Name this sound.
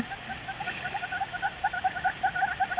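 bird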